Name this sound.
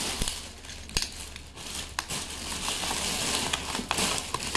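plastic packaging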